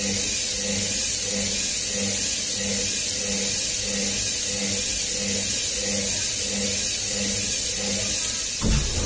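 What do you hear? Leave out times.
Front-loading washing machine in its wash cycle, the drum turning laundry through sudsy water.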